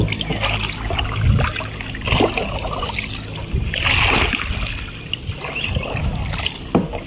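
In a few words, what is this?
kayak paddle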